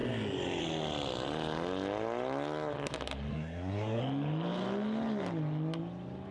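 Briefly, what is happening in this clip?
Alfa Romeo Giulia Quadrifoglio's 2.9-litre twin-turbo V6 accelerating hard, its pitch climbing and dropping back with several quick upshifts.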